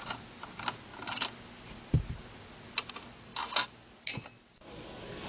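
Small clicks and taps of a screwdriver bit and fingers working a screw in the plastic underside of an original Xbox console, with a dull knock about two seconds in and a sharp click that rings briefly near the end. The sound cuts off suddenly a little past four and a half seconds in.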